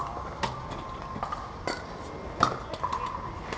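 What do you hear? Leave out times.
Pickleball paddles striking hollow plastic Dura 40 balls: an irregular string of about a dozen sharp pocks, each with a brief ringing tone.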